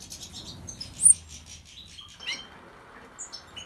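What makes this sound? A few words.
goldfinch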